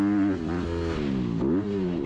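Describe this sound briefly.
Motocross dirt bike engine ridden hard, its pitch rising and falling over and over as the rider accelerates, shifts and backs off the throttle, with a few brief throttle cuts.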